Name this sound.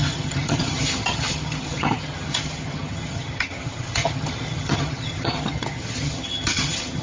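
butcher's knife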